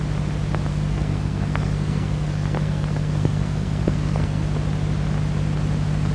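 Steady tape hiss with a constant low hum and a few faint scattered clicks: the blank, unrecorded audio track of an old VHS tape.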